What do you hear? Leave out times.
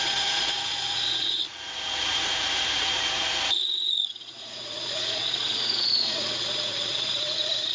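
Metal lathe running with its chuck spinning while the cutting tool feeds into the workpiece to cut an O-ring groove.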